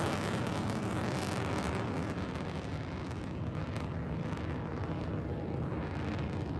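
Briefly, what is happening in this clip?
The single F135 jet engine of a USAF F-35A fighter, loud and continuous, swelling and fading as the jet flies its passes.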